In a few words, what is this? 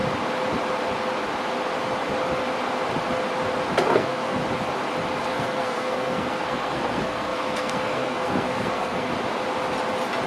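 fan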